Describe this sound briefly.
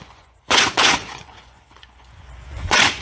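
Pistol shots fired rapidly in quick pairs and triples, with short pauses between strings as the shooter moves between positions.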